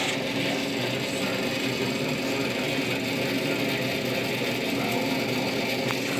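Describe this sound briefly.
Electro-Matic Chef commercial rotisserie running with a steady mechanical hum, its motor and drive going at a constant pace.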